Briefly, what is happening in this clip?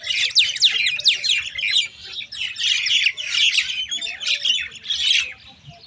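Common mynas calling.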